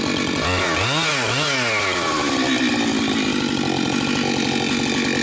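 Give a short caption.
Husqvarna 592XP two-stroke chainsaw running hard, as when cutting through wood.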